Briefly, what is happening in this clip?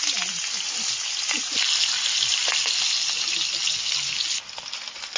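Chicken pieces sizzling as they fry in an iron wok over a wood fire, a steady hiss.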